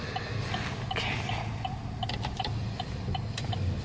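Car turn-signal indicator ticking evenly, about two to three clicks a second, over a faint low hum from the idling engine, heard inside the cabin. A couple of sharper clicks stand out midway.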